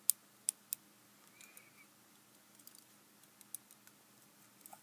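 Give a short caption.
Small sharp clicks and taps from handling a homemade action figure with clay-covered torso and wooden limbs.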